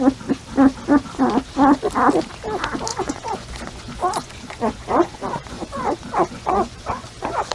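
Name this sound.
puppy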